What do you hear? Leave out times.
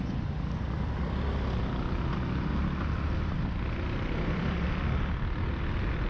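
Steady road traffic noise from trucks and motorcycles on a busy highway, heard from a moving bike, with a heavy low rumble and no single standout event.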